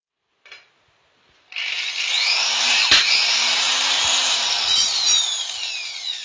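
Electric threaded-rod cutter switched on with a click, its motor running loud and rough while it shears a threaded rod with a sharp crack. It is then released and winds down, its whine falling in pitch as it fades.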